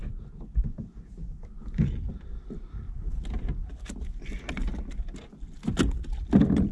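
Scattered knocks, taps and rattles of a snapper being lifted aboard a plastic fishing kayak and unhooked, fishing line and terminal tackle clinking, over a steady low rumble.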